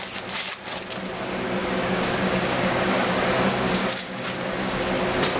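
Plastic packaging crinkling and rustling as it is handled, with a faint steady low hum underneath.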